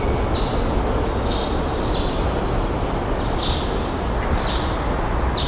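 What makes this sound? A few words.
bird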